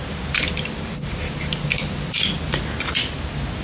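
Utility-knife blade scraping and shaving hardened glue off a small balsa-and-foam model-plane nose block: a series of short, faint scrapes and clicks.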